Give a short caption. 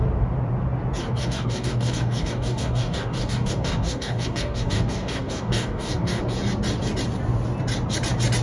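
Felt-tip marker scribbling back and forth on paper while colouring in.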